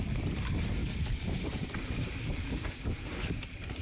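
Wind buffeting the microphone while moving, with many short knocks and rattles scattered through it.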